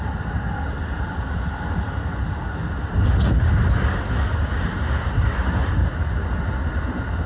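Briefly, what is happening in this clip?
Low, steady rumble of a train running, heard from inside the carriage.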